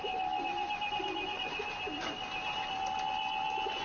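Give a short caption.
Domestic pigeons cooing in short repeated calls under a steady two-note whistling drone, the sound of pigeon whistles carried by birds of a flock in flight.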